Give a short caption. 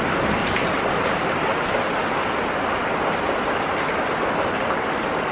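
Steady rain falling on a muddy puddle and wet gravel, a dense even hiss.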